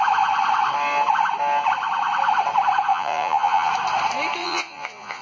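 Police vehicle siren wailing in a fast warble, briefly switching pattern about half a second in, then cutting off about four and a half seconds in.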